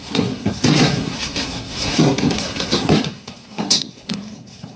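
A horse eating feed out of a plastic bucket: irregular crunching and rustling as it works its muzzle through the feed, with sharp knocks against the bucket about a second in and again around three seconds in.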